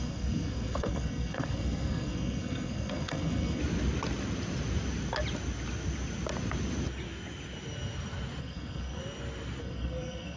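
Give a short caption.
Hatchet splitting kindling on a wooden chopping block: about eight sharp, irregularly spaced knocks of the blade into wood.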